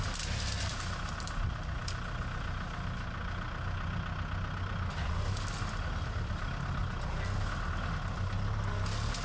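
Diesel engine of a heavy land-clearing machine running steadily with a low drone, with a sharp click near the end.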